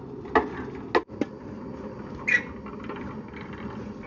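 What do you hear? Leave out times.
Electric concrete mixer running steadily while mortar is tipped out into a wheelbarrow.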